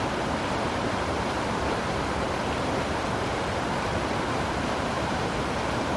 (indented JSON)
{
  "title": "Sanxia River, Sanxia Dist., New Taipei City - The sound of water streams",
  "date": "2012-07-08 07:15:00",
  "description": "The sound of water streams\nSony PCM D50",
  "latitude": "24.93",
  "longitude": "121.37",
  "altitude": "39",
  "timezone": "Asia/Taipei"
}